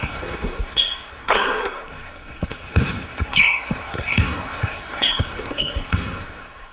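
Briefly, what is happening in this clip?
Basketball dribbling on a hardwood court, a run of sharp bounces, with short high sneaker squeaks and voices underneath.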